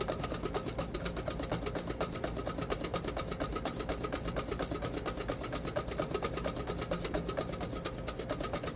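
Wire whisk beating zabaglione, egg yolks and Marsala, in a stainless steel bowl: rapid, even strokes scraping and tapping against the metal, several a second. The custard is being whisked over heat until it thickens to the ribbon stage.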